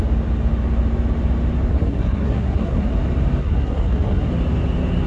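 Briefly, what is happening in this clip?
1973 Mercedes-Benz 450SL's 4.5-litre V8 cruising steadily, heard from inside the cabin over a continuous tyre and road rumble.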